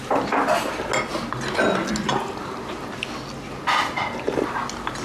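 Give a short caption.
Stainless steel spoons and chopsticks clinking and scraping in earthenware ttukbaegi pots of soup, with scattered sharp taps and a few short, louder noises of eating.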